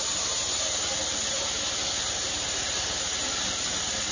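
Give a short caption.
A 24 by 16 HD hammer mill pulverising a bucketful of spent shotgun shells, bashing the brass bases and plastic hulls apart.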